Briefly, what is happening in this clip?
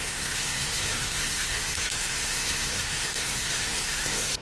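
Chickpeas and scrambled egg sizzling in a nonstick frying pan: a steady frying hiss with scattered small pops.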